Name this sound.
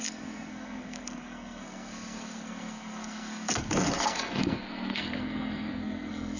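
fish landing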